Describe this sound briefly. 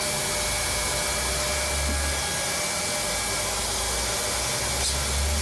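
Handheld hot-air plastic welder blowing steadily with an even rushing hiss and a thin fan whine, heat welding a seam of TPO roofing membrane.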